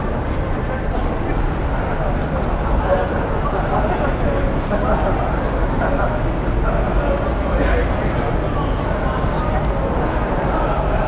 St. Ann's Square, Manchester - Visiting German Christmas Market
Walking around the German Christmas market in Manchester. Voices, buskers playing Christmas Carols...